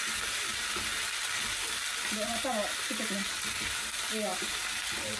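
Beef, onion, carrot and potato pieces sizzling as they fry in a nonstick pot, stirred and turned with a slotted plastic spatula that scrapes against the pan. The sizzle is a steady hiss.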